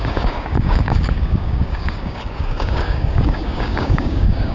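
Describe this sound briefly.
Skis scraping and chattering over packed, tracked-up groomed snow during a downhill run, with wind rumbling on the phone's microphone.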